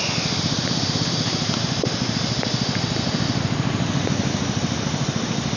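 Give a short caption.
Tropical forest insects buzzing steadily in high, even tones.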